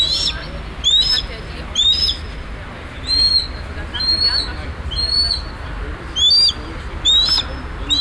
cologne, rheinauhalbinsel, schokomuseum, seegreifvögel
seeadler und andere greifvögel bei einer tierschau auf der museumsdachterasse, morgens
soundmap nrw:
social ambiences, topographic field recordings
rheinauhalbinsel, schokoladenmuseum